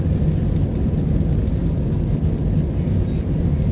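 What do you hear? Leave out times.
Steady low rumble of an Airbus A320-214's CFM56 engines and the rushing air, heard inside the passenger cabin as the airliner climbs after takeoff.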